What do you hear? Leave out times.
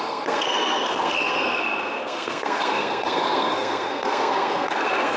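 Tennis balls being struck with a racket and bouncing on an indoor court.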